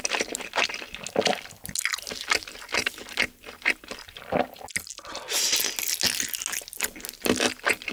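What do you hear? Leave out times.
Close-miked chewing and biting of a glazed roast chicken leg: steady crunching and many small mouth clicks.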